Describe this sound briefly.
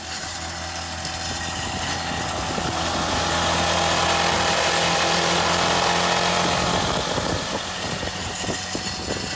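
Sea-Doo GTI's Rotax 717 two-stroke twin idling steadily, freshly running after a carburettor rebuild and repeated cleaning of oil-fouled plugs.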